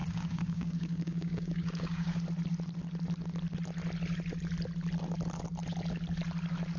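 A steady low hum, the theta-wave tone of a subliminal track, under a crackling running-water noise like pouring rain. The loudness pulses quickly and evenly, several times a second.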